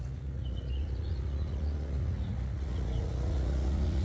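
Low, steady engine hum of a nearby motor vehicle, growing gradually louder.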